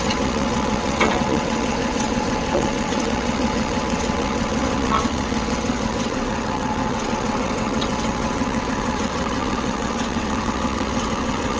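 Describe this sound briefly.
Heavy diesel engines running steadily while a Kalmar reach stacker handles a container for loading onto the truck.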